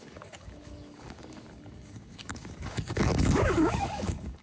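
Nylon tent fabric rustling as the door is handled, then about three seconds in a loud rasp as the door's fastening is worked.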